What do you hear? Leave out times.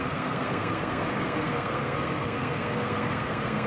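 Steady din of circular looms weaving polypropylene tape into woven-bag fabric, an even machine noise with a constant humming tone and no change in pace.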